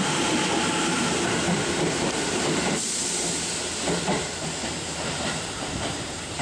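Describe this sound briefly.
A 211-series and 313-series electric multiple unit train pulling out of a station: the traction motors whine, rising steadily in pitch as it accelerates over the rumble of the cars.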